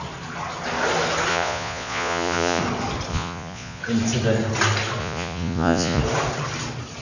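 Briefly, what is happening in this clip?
Footsteps wading through shallow muddy water along a flooded mine passage, a run of irregular splashes and sloshes.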